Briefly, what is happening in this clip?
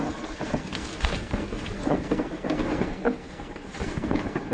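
Santa Cruz Megatower full-suspension mountain bike riding a dry, dusty forest trail: a steady rushing noise of tyres on dirt and wind at the microphone, with frequent rattles and knocks from the bike over roots and stones.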